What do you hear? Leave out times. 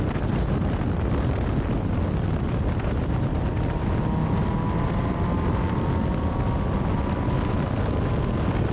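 Open-cockpit race car at speed, heard from the driver's seat: heavy wind noise on the microphone over the engine.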